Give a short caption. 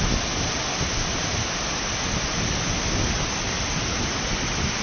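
Waterfall pouring over rock into a pool.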